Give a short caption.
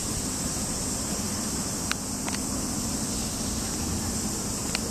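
Car traffic passing along a street, a steady wash of engine and tyre noise.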